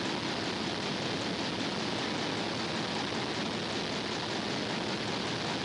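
Steady, even hiss with no separate knocks, clicks or tones.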